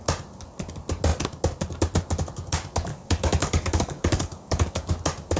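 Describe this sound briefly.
Fast typing on a computer keyboard.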